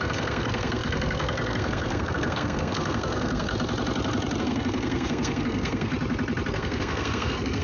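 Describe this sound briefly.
Single-cylinder diesel engine of a two-wheel walking tractor running under heavy load as it drags a loaded trailer through deep mud.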